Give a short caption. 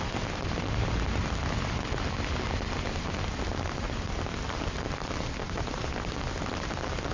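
Rain falling on a block of snow.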